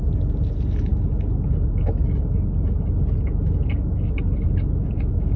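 A person biting into a Spam biscuit and chewing it with the mouth closed: faint scattered wet clicks over a steady low hum.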